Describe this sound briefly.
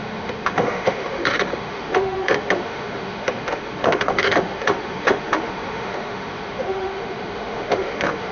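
Combination wrench tightening the clamp nut on a metal battery terminal: scattered metallic clicks and clinks, some in short clusters, as the wrench is worked back and forth on the nut.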